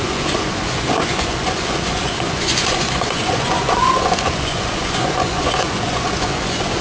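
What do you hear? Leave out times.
Irregular light clicks and taps from two hermit crabs fighting: shells, claws and legs knocking together and scraping on gravel.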